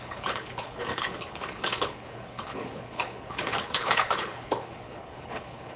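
Dry crackling and clicking of Pringles chips being crushed and crumbled by hand, in quick irregular clusters that stop about five seconds in.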